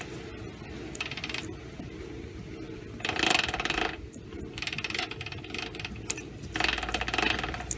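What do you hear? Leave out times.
Lambretta gear-selector mechanism and gearbox ticking and rattling in several uneven spells, metal on metal, as the scooter's rear wheel is turned by hand while the gear adjustment is checked.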